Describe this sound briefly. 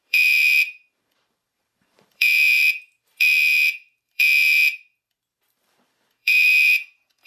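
Gentex Commander 3 fire-alarm horn sounding in the temporal-3 evacuation pattern.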